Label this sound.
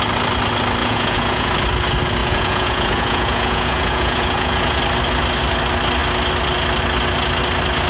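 truck engine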